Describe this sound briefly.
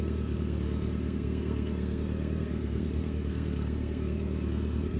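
Suzuki GSX-R sportbike's four-cylinder engine idling steadily, with no revving.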